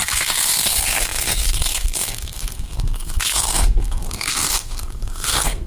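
Close, loud crunching and chewing of food, coming as irregular bites of about half a second to a second each.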